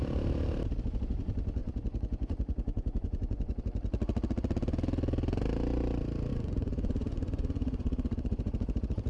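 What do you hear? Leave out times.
Enduro motorcycle engine running while being ridden on a dirt trail, its revs rising and falling with the throttle.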